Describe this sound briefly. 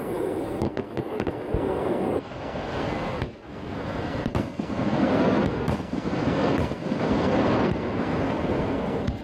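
Fireworks display: a rapid, irregular series of loud shell bursts and launch bangs over continuous crackling, echoing off the surrounding mountains.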